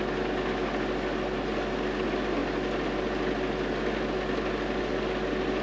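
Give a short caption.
An engine idling steadily, with a constant drone and a held hum that do not change.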